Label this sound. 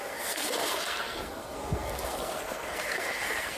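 ocean waves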